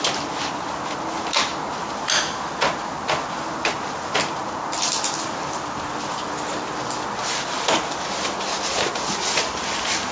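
Irregular sharp taps and knocks as a small child bumps and pats a house door and the vinyl siding beside it: a quick run of them in the first half and one more loud knock later.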